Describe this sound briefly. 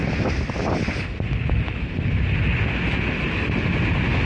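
Wind buffeting the microphone at the window of a moving vehicle, over a steady low road rumble and the hiss of tyres on a wet road.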